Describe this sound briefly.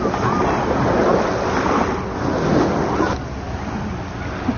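Wind rushing on a camcorder microphone over open-air beach ambience, with faint distant voices.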